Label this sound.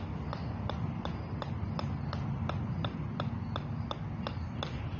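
ball bouncing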